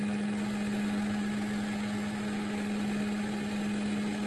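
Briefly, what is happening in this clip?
Electric countertop blender running steadily, its motor whirring as it blends a dessert mixture.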